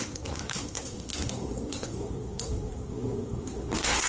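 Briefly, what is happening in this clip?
Clear plastic bags packed with small packets of diamond-painting drills crinkling as they are handled and turned over.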